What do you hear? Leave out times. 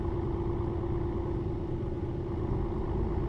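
Mercedes-Benz O405N2 city bus engine and drivetrain running.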